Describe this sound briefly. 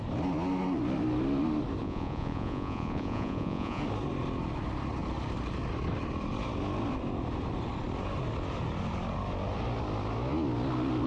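Honda CRF450 single-cylinder four-stroke motocross bike engine running hard, its pitch rising and falling again and again as the rider opens and shuts the throttle around the track, heard from the rider's helmet.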